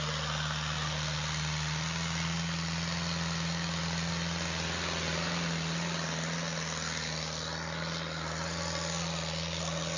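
Modified diesel tractor engine running hard and steady while dragging a heavy load, a loud, even drone.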